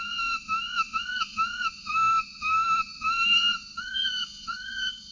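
Peregrine falcon calling: a steady series of short, arched, whining notes, a little over two a second, that stops near the end.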